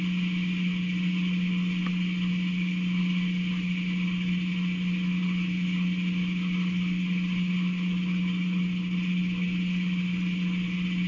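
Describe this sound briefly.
A steady low hum with a fainter high hiss above it, unchanging throughout.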